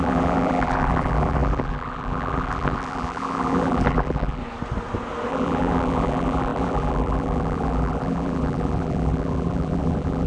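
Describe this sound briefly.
Steady hum of a battleship's below-deck ventilation fans, with a low tone held underneath.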